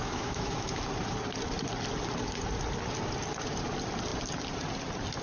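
Wind blowing with a steady low rumble, mixed with a wood fire crackling in frequent sharp pops.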